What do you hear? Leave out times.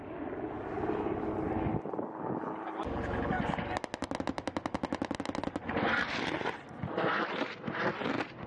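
Machine-gun fire in rapid bursts.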